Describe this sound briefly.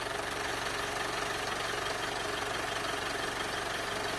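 An engine running steadily, a constant unchanging drone with a low hum.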